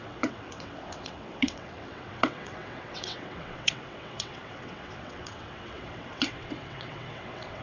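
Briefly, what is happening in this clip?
Young sparrows, faint: scattered sharp taps and clicks at an irregular pace, with a few short, high chirps now and then.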